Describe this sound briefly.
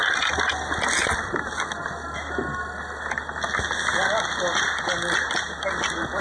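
Close movement noise of a player on the move.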